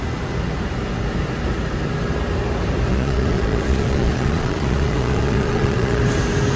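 Steady hum of powered-up industrial machinery. A steady mid-pitched tone comes in about two seconds in, and the hum grows slightly louder.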